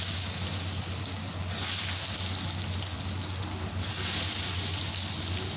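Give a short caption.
Besan-coated potato fries deep-frying in hot oil in a wok.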